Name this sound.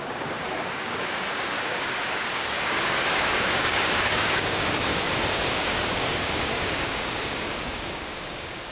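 ambient noise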